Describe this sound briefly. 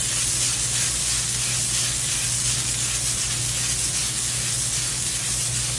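Zetalase XLT fiber laser marking system etching lines into a black plate: a steady high hiss with a steady low hum underneath.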